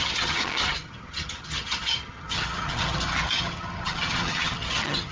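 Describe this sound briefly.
Thin wooden lath strips rattling, clacking and scraping against each other as they are gathered and handled in a heap, in irregular bursts.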